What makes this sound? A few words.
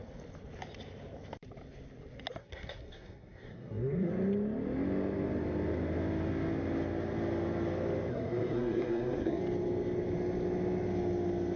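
outboard motor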